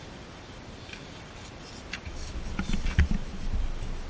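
A few faint ticks, then from about two seconds in, uneven low thumps and rubbing as someone leans in and works at the quad bike's exhaust header by hand.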